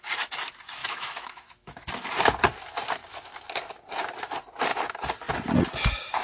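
A small cardboard parts box being worked closed by hand: the flaps scrape and rustle against each other with irregular small clicks and taps as they are pushed and tucked in.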